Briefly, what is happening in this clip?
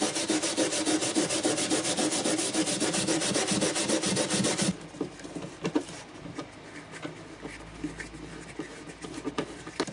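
Wooden boards being scrubbed hard by hand with rapid back-and-forth strokes.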